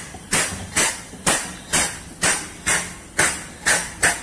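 Air-powered vacuum pump knocking in a steady drum-like beat, about two knocks a second. It is running fast and light, the sign of a pump drawing little or no oil yet.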